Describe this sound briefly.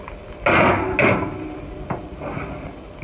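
Kitchen knocks and clatter: one sharp knock, a few light clicks.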